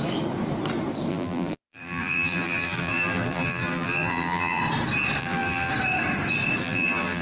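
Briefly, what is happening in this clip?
Outdoor background with small birds chirping.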